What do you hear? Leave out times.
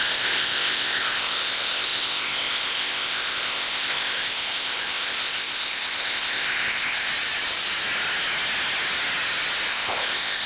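Angle grinder running continuously under load, its disc cutting through metal to free the compressor from a heat-pump unit.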